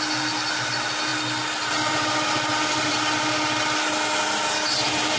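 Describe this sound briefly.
Makita compact router on a CNC machine boring holes with an eighth-inch bit into an MDF spoil board.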